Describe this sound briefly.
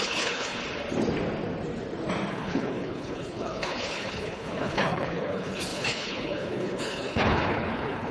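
Sharp thuds and bangs echoing in a large hall, about nine of them at uneven gaps.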